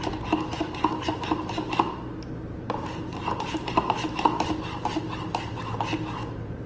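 A metal spoon stirring a drink in a plastic cup, clinking quickly and repeatedly against the cup's side, about five clinks a second. The stirring pauses briefly twice, about two seconds in and near the end.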